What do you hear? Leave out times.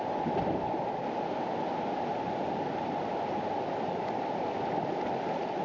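Steady rush of water through river rapids over rocks.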